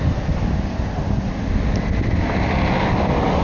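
Wind buffeting the camera microphone in low rumbling gusts, with a broad rushing noise growing louder in the second half.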